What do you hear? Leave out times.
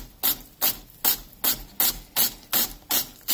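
Chef's knife chopping an onion on an end-grain wooden cutting board.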